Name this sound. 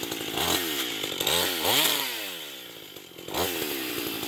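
chainsaw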